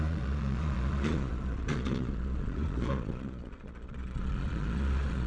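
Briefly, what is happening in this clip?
Blue farm tractor's diesel engine running under load and revving up and down as it manoeuvres with its trailer on a steep gravel slope.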